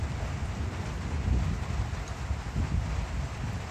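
Thunderstorm outdoors: wind buffeting the microphone over a steady hiss of rain, with low rumbling gusts that swell twice.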